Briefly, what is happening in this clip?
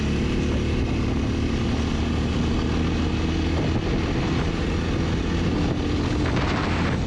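Motorcycle engine running under way, its pitch rising and falling with the throttle, over steady wind and road noise.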